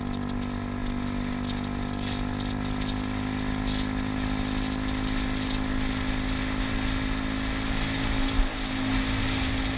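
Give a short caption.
Yamaha Cygnus scooter's single-cylinder engine running steadily under way, with tyre and wind noise.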